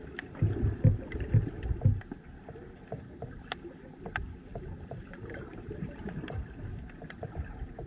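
Underwater sound as picked up by a submerged camera: low, uneven rumbling surges of moving water, heaviest as a run of thumps in the first two seconds, with scattered sharp clicks, two standing out near the middle.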